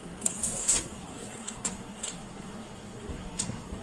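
Close-miked wet eating sounds: lip smacks and chewing clicks as a mouthful of fish curry and rice is eaten by hand, with a louder wet smack near the end. A faint steady hum runs underneath.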